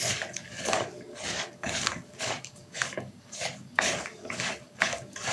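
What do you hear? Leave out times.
Raw potato sticks coated in oil and spice being tossed and stirred with a spatula in a plastic bowl.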